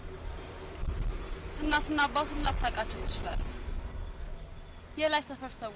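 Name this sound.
speech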